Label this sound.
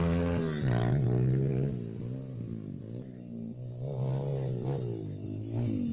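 pit bike engine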